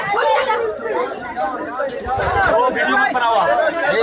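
A crowd of men talking over one another: many overlapping voices in a continuous chatter, with no single clear speaker.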